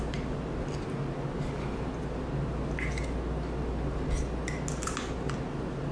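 Small makeup items being handled: faint scattered clicks and taps of a lip liner pencil and cosmetic cases in the hands, with a louder cluster of clicks near the end, over a steady low room hum.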